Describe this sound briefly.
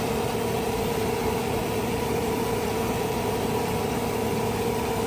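Diesel harvest machinery running steadily under constant load, a heavy engine with a steady hum.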